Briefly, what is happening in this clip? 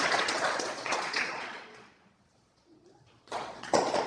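Audience applauding.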